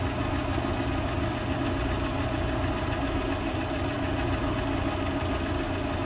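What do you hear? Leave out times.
Steady machine hum with a constant whine, unchanging throughout.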